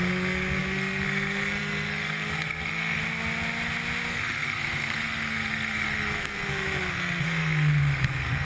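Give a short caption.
Car engine accelerating hard from a standing start.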